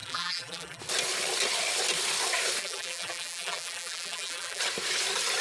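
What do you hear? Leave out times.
Red chili paste sizzling and crackling as it fries in oil in a metal pot, stirred with a metal ladle that clicks against the pot.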